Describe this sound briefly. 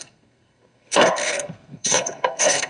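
Socket ratchet clicking in long quick runs while backing out small 7 mm door-panel screws, with scattered handling knocks and rattles between the runs.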